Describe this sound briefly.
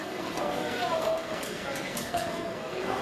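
Indistinct talk of people's voices, with a few light clicks and knocks.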